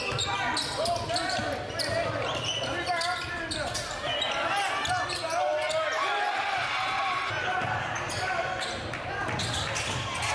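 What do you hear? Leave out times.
Live basketball game sound in a school gymnasium: a ball dribbling and bouncing on the hardwood court, with players and spectators calling out and talking throughout, all echoing in the hall.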